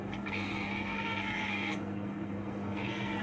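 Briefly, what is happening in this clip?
Domestic cat meowing while stalking a house lizard.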